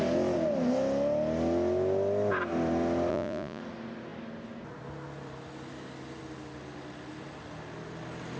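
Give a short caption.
Ferrari 430 Scuderia's 4.3-litre flat-plane V8 revving and accelerating hard, its pitch climbing and dropping again and again through gear changes.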